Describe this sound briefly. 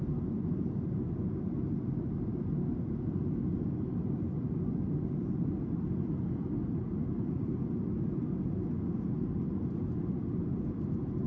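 Steady cabin noise inside a Boeing 737 airliner, with the engines and airflow making an even low rumble that does not change.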